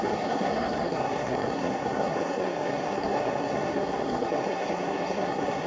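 Handheld gas torch burning steadily: a constant, even hiss of flame with no change.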